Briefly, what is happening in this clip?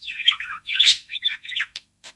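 Budgerigar warbling: a near-continuous stream of rapid chirps, chatter and sharp clicks, with only brief pauses.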